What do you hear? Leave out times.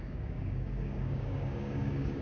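Street traffic rumble.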